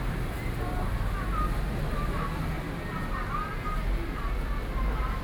Yonghe District, New Taipei City - SoundWalk